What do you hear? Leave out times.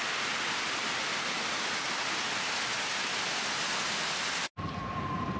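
Loud, steady rush of water cascading down the walls of the 9/11 Memorial reflecting pool.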